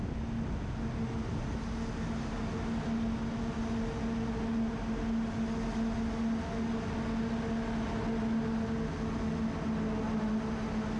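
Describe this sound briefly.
KTM Duke 125's single-cylinder four-stroke engine running at a steady cruise through a road tunnel, mixed with heavy wind rumble on the camera microphone and the echoing noise of surrounding traffic.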